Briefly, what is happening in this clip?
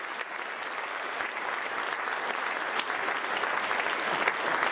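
Audience applauding, the clapping swelling steadily louder from a quiet start.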